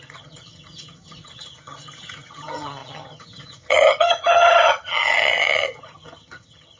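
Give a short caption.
A flock of young Vietnamese game chickens (gà chọi) clucking and calling softly as they forage.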